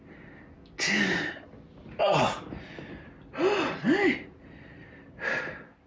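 A man breathing hard while lifting dumbbells: about five sharp, gasping breaths a second or so apart, the loudest about two seconds in. Two short voiced grunts of effort come around the middle, and the sound drops out to silence near the end.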